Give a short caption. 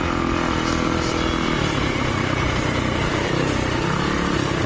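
Minibike engine running hard, heard close up from the bike as it is ridden on a dirt track.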